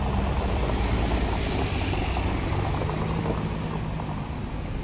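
Motor vehicle running: a steady low engine hum with road noise, swelling slightly midway.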